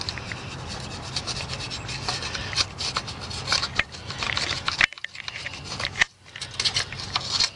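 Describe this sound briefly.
Plastic gasket scraper scraping old, hardened RTV silicone sealer off the oil-pan mating surface of a 2012 Mazda3's Skyactiv-G engine block: a run of short, quick scraping strokes.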